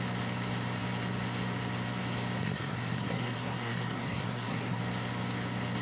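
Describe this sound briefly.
Microwave oven running with a steady electrical hum, with a few faint clicks from the steel Slinky inside sparking.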